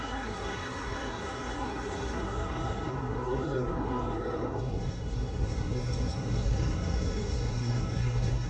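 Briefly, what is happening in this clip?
Diesel locomotive's multi-chime air horn.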